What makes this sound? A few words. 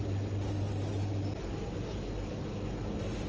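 machine hum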